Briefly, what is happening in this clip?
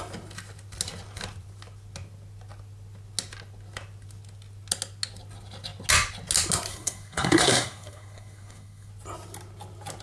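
Spring-loaded punch-down tool seating Cat6 wires into the slots of an RJ45 keystone module.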